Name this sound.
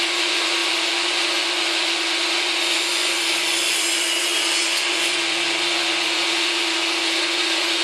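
table saw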